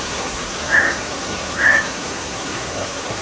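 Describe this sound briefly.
A crow cawing: six short caws at uneven intervals.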